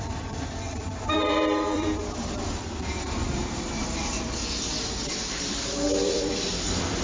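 Metro-North diesel locomotive passing close by with its engine rumbling, sounding its horn twice: a blast of about a second, then a shorter one about five and a half seconds in.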